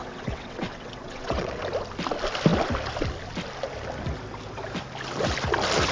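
Lake water lapping and splashing at a gravel shoreline, with scattered sharp clicks and knocks. Near the end, a striped bass splashes and thrashes in the shallows as it is dragged ashore.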